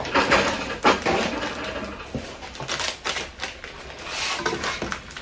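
Irregular rustling, scraping and light clatter of food preparation at a frying pan of sliced peppers, onions and chicken.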